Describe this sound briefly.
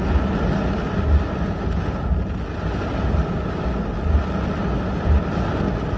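Heavy rain pouring on a car's windshield and roof while strong wind gusts buff the car and the microphone, heard from inside the cabin.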